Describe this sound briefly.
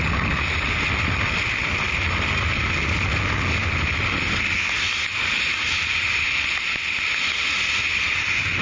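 Freefall wind rushing over a skydiver's camera microphone: a loud, steady buffeting rush.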